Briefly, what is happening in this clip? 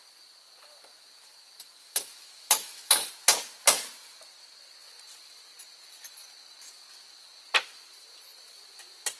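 Hammer strikes on wood in quick runs of three to five blows, with single knocks in between. A steady high insect drone runs underneath.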